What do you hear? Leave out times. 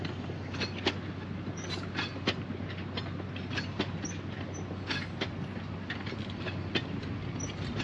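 Narrow-gauge cane train hauling loaded sugar cane bins rolling past, a steady rumble with frequent irregular clicks and clanks of the wheels and bins.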